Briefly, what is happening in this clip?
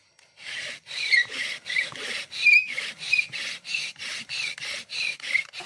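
Bow drill in use.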